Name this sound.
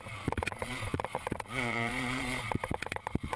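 motorcycle engine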